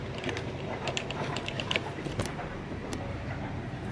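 A quick string of light clicks and small metallic rattles from handling at a front door, thinning out after about two and a half seconds.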